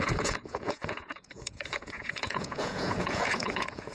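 Footsteps and handling noise as someone walks with the camera: an irregular scatter of scuffs, clicks and knocks.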